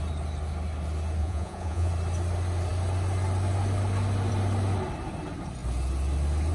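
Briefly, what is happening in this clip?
Heavy diesel engine of earthmoving machinery running steadily with a deep hum. Its tone and level jump abruptly a few times.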